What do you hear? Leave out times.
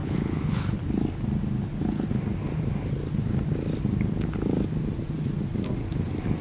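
Tabby kitten purring steadily, a close, low rumble, while it kneads and nuzzles a hand.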